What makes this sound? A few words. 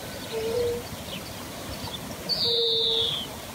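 bird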